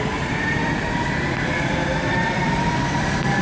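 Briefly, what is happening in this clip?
Electric multiple-unit passenger train pulling away, its traction motors whining in several tones that rise slowly in pitch as it gathers speed, over a low rumble.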